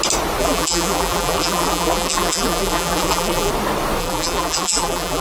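A dozen or so faint, sharp, irregular clicks against near silence: aluminium square tubing being handled and worked together as the inner tube is pushed into the outer one to seat thin plastic slip pads.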